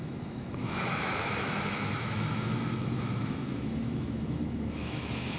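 A person's slow, soft breathing: a long breath out starting about half a second in and lasting about three seconds, then a shorter breath near the end, over a low steady room hum.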